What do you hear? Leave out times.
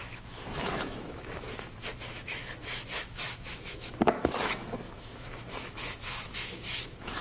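Dusty dyed gym chalk blocks being crushed and crumbled.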